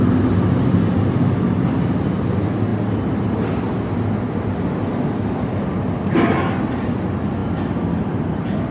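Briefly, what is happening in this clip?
Steady low rumble of heavy engines and street traffic.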